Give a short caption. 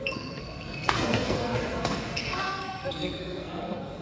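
Badminton rackets striking a shuttlecock in repeated sharp clicks, with players' footsteps, echoing in a large indoor hall over indistinct voices.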